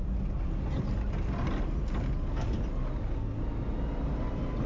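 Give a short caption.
Rally car engine running hard, heard from inside the cockpit on a gravel track, its pitch rising and falling through gear changes. Scattered sharp knocks from the car on the rough surface.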